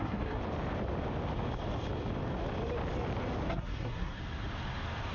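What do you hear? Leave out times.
Wind rushing over a helmet-mounted action camera's microphone while riding a motorcycle, with the engine running underneath.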